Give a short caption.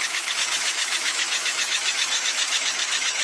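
Automatic three-piece food can body making line running.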